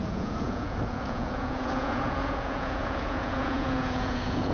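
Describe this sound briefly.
Road traffic: several motor vehicles passing one after another, their engine notes rising and falling as they go by, over a steady low rumble.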